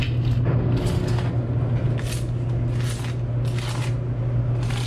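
Knife blade scraping along the edges of newly set mosaic tiles in short strokes, about one a second, over a steady low hum.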